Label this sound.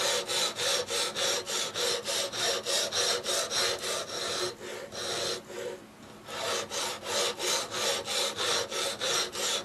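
knife sharpener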